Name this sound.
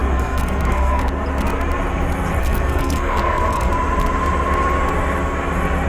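loader engine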